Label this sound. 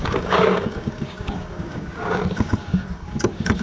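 paintball marker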